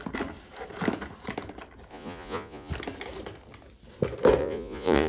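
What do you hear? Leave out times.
Shoes and a clear plastic shoe box being handled.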